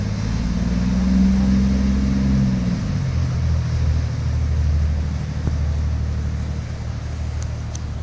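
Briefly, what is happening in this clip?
The diesel engines of a US Coast Guard 47-foot motor lifeboat running steadily as it comes in close through the surf.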